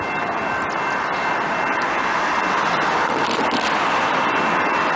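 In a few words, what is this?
car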